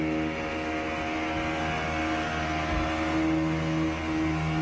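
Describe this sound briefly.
Outboard motor of a small speedboat running steadily at speed, mixed with the rushing hiss and splash of the wake and waves against the hull.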